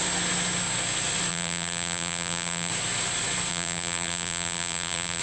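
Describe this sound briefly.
Geocam 480 MKII bandsaw running steadily, its blade cutting through a meteorite under flowing coolant, with a constant high whine over the running noise.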